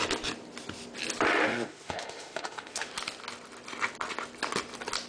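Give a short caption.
Foil trading-card packs being pulled out of a cardboard box and stacked on a wooden table: wrappers crinkling.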